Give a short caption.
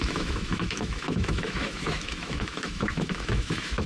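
Raindrops pattering on the roof of a wooden hunting blind: many small, irregular ticks.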